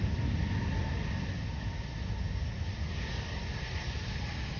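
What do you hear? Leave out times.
Jet engines of a Southwest Boeing 737 taxiing, a steady rumble with a faint whine.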